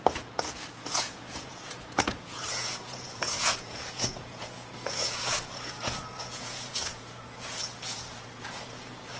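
Gloved hands working crumbly flour dough in a stainless steel mixing bowl: at first a plastic scraper clicking and scraping against the bowl, then rustling and pressing as the dough is squeezed together by hand. A faint low hum runs underneath.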